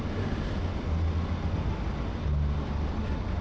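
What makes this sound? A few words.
motorcycle engine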